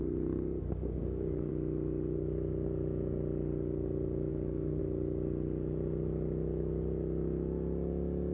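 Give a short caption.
Ducati Scrambler's L-twin engine running at cruising speed from the rider's seat. Its note climbs slowly in pitch with three brief dips.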